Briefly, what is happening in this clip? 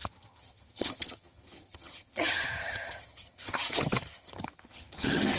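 The recording device is handled close to its microphone: scattered knocks and taps.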